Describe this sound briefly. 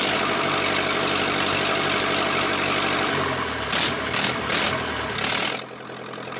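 Zetor Crystal 8011 tractor's freshly rebuilt diesel engine running on its first start. It holds steady idle and fast-idle speeds, with its speed stepping up and down several times.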